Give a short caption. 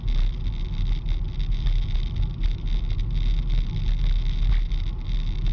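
Steady low rumble of a car's engine and tyres on the road, heard from inside the cabin while driving.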